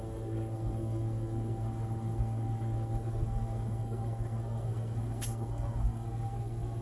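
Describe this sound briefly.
In-cabin drone of a 2016 Nissan Versa's 1.6-litre four-cylinder cruising steadily at highway speed: a strong, even low hum with several steady engine tones over road noise.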